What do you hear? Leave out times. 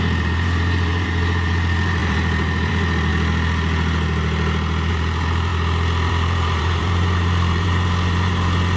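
Mahindra 3525 tractor's three-cylinder diesel engine running steadily while it pulls a box blade through dirt.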